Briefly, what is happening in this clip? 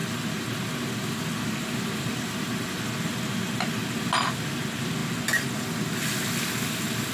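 Metal spatula stirring and scraping sliced bottle gourd in a wok of bubbling, sizzling liquid.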